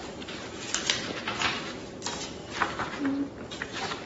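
Pages of a paperback book being flipped: a few faint, quick papery rustles and flicks.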